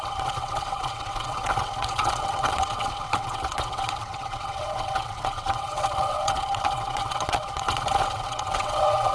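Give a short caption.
Mountain bike descending a rocky trail, heard from a camera that rides along with it: steady rattling and rumbling with many sharp knocks as the bike runs over stones, and a steady whine throughout.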